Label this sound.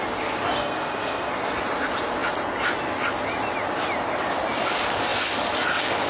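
outdoor ambience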